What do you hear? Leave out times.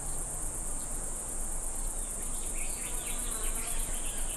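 Steady, high-pitched insect trilling with a fine rapid pulse, with a few faint short chirps now and then.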